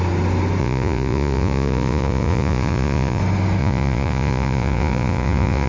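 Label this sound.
bulldozer engine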